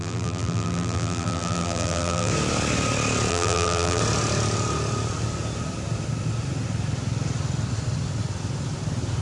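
A motor vehicle engine passing by, swelling to its loudest about three and a half seconds in and then fading, over a steady low rumble.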